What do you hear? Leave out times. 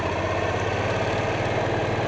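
Suzuki Boulevard C50's V-twin engine running on a ride, picked up at the front bumper with wind and road noise.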